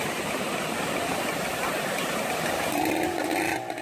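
Fishing boat's outboard motor running as the boat heads out through the surf, with breaking waves washing underneath. About three seconds in, a louder wavering pitched sound rises over it.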